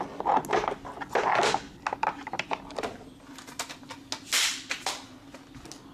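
Plastic makeup tubes, compacts and bottles clicking and clattering as they are picked up and sorted in a vanity drawer and on its shelf, with a few soft swishes, the loudest about four and a half seconds in.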